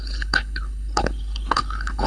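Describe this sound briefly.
Close-miked biting and chewing of a dry, crumbly brown chunk: scattered sharp crunches between quieter chewing.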